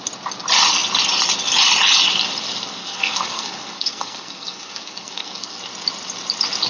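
Flour-dredged crappie fillets frying in oil and butter in a stainless skillet as they are flipped with a spatula: a click right at the start, then a loud surge of sizzling about a second in as a fillet goes back down into the hot fat, easing to a quieter sizzle with small pops.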